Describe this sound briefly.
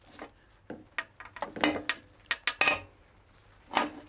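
Irregular metallic clinks and knocks: a spark plug held in a socket spanner is moved against a mower engine's metal to earth it for a spark test.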